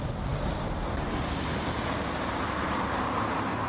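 Heavy road traffic: a curtainside articulated lorry's diesel engine and tyres as it works around a roundabout. About three seconds in, tyre noise swells as a MAN rigid lorry approaches.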